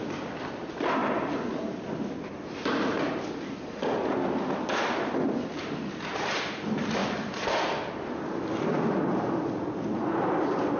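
About five heavy thuds, one every two to three seconds, each followed by a long echo of a large hall.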